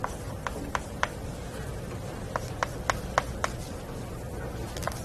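Handwriting of equations: a run of sharp taps and short strokes from the writing tool, in small irregular clusters, over steady room hum.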